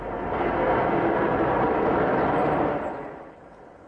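A car driving past: a rush of engine and tyre noise that swells up, holds for about two seconds, then fades away near the end.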